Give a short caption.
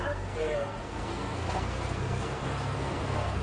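Low, steady rumble of downtown street traffic, with a heavy engine running close by, under people's voices.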